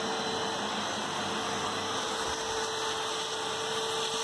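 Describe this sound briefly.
Samsung SC4130 canister vacuum cleaner running, drawing air in through the open end of its hose wand with a steady whooshing hum.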